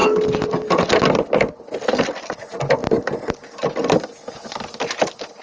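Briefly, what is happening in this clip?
Gear being handled on a plastic kayak.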